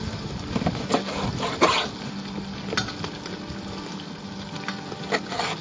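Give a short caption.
Kitchen knife cutting raw beef on a wooden cutting board, with a few sharp knocks of the blade against the board, over a steady sizzle of pork fat (salo) rendering in a cauldron.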